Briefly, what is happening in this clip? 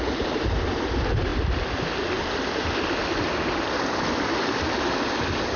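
Shallow stream rushing and splashing over stones below a footbridge, a steady watery rush.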